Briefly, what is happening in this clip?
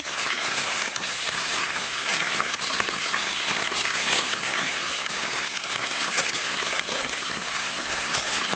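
Chicken wings deep-frying in hot canola oil, a steady dense sizzle and crackle.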